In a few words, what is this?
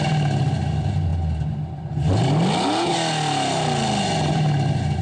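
car exhaust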